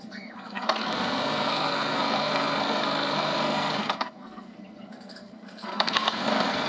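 Electric domestic sewing machine stitching fabric in two runs: one of about three seconds starting half a second in, then a shorter run of about a second near the end, with brief pauses between.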